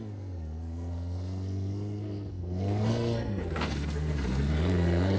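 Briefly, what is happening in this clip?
A small old hatchback's engine revving hard as the car is driven off-road through grass and brush.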